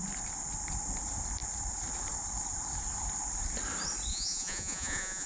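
Steady high-pitched trilling of insects, with a faint click and a couple of brief chirps about three and a half seconds in.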